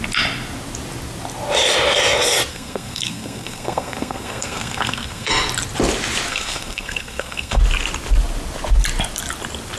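Close-miked chewing of a mouthful of curry eaten by hand, with wet mouth clicks and smacks. A louder rustling burst comes about one and a half seconds in, and a few low thumps come around seven and a half to eight and a half seconds in.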